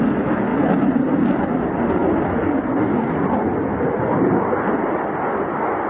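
Fighter jet's engines running as it manoeuvres through a display, heard as a steady, rushing rumble that eases slightly toward the end.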